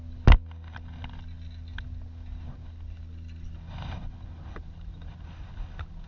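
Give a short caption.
A boat motor hums steadily while a hooked bass is brought aboard.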